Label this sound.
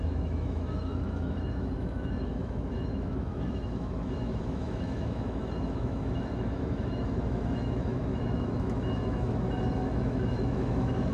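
diesel locomotive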